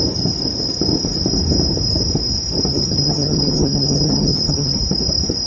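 Insects trilling in one steady, unbroken high tone, over a continuous low rumbling noise that is the loudest part.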